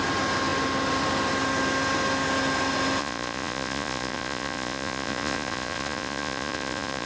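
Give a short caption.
An NJ Transit P40BH diesel-electric locomotive's engine running steadily.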